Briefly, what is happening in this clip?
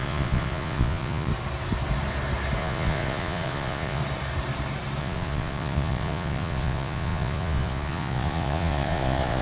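Steady rumble and hum of a vehicle on the move, engine and road noise heard from inside the vehicle, swelling in loudness a few times.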